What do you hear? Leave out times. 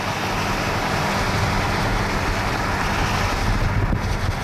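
Strong wind buffeting the microphone: a loud, gusty rumble with a rushing hiss over it.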